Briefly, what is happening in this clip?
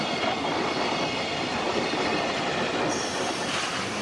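A long container freight train rolling past close by, the wheels of its container flatcars running steadily over the rails.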